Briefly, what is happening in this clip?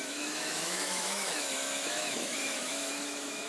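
A run of short clips of diesel tractor and backhoe loader engines running, each cut off abruptly and replaced by another.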